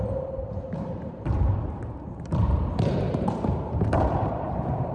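Racquetball rally: the hollow rubber ball struck by racquets and smacking off the court walls, about half a dozen sharp hits with echo after each, the loudest near the end.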